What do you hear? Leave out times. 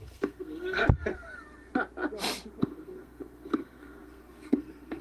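Audio of an outdoor pickup basketball game: scattered short knocks of a basketball bouncing on the court, with faint voices.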